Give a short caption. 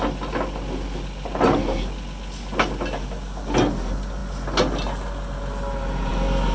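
Kobelco SK250LC excavator's diesel engine running with a steady low hum, while sharp metallic clanks and knocks come at irregular intervals over the first two-thirds.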